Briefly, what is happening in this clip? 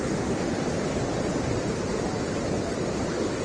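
Ocean surf washing in with wind buffeting the microphone: a steady, even rush of noise.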